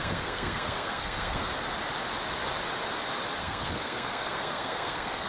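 Steady rush of strong storm wind through the trees' leaves, with low gusts buffeting the microphone near the start and again about four seconds in.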